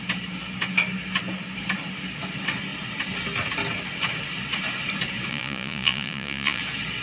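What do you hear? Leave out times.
Kobelco hydraulic excavators running steadily while their buckets dig and scrape rocky soil, with scattered clanks and knocks of stone against steel.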